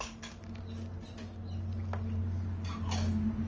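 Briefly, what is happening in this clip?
Chickens clucking and a rooster crowing, over scattered sharp clicks.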